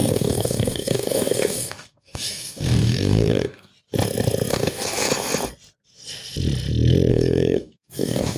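A pug groaning and breathing heavily: five long, rough breaths with a low groaning tone, each about two seconds, split by short pauses.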